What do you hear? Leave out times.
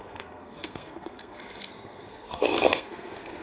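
Close-up eating sounds: chewing, and sipping or slurping soup off a wooden spoon.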